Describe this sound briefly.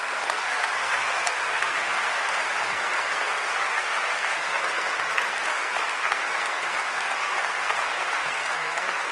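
A large audience applauding steadily.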